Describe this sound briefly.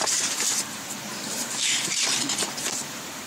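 Pages of a paper booklet being turned by hand: soft rustles.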